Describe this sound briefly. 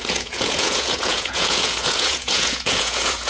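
Clear plastic packaging bag crinkling and rustling as it is handled, in irregular crackles with brief pauses.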